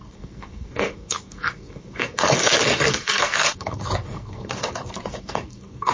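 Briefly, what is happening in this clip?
A person chewing a crunchy snack close to the microphone.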